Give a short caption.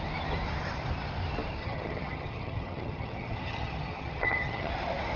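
1/8-scale electric RC off-road buggies running on a dirt track: a faint whine of electric motors that rises and falls over a steady rushing noise.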